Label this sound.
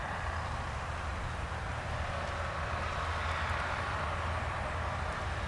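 mechanical drone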